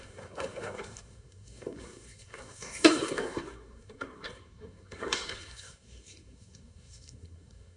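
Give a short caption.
Screwdriver working loose the screw of a brass drawer pull on an old wooden drawer.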